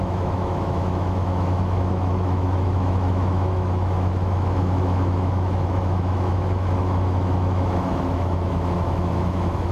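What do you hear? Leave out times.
Ikarus C42 microlight's engine and propeller droning steadily in flight, heard from on board under a rush of airflow noise.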